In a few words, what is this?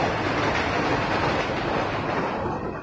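freight train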